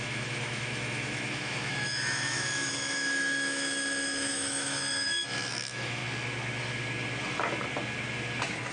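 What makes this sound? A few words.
table saw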